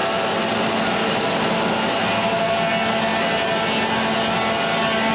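Industrial wood planing machine running steadily, a constant machine drone with a few held tones.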